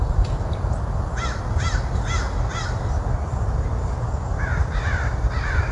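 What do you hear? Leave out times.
A crow cawing.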